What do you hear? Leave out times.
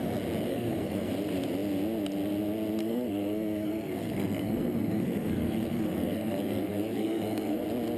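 Motocross bike engine at racing speed, revving hard with its pitch repeatedly climbing and dropping as the throttle is worked on and off, heard close up from on the bike itself.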